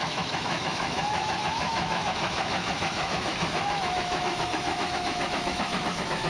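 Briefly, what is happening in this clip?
The 1925 Côtes-du-Nord steam locomotive approaches and draws its train past, steam exhaust chuffing in a fast, even rhythm that grows steadily louder as it nears.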